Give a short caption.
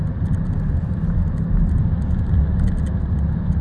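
Coach cabin noise at motorway speed: a steady low engine drone over road and tyre noise.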